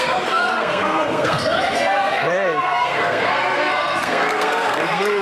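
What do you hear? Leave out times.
Basketball game sound on an indoor hardwood court: a ball bouncing amid many overlapping voices of players and spectators calling out.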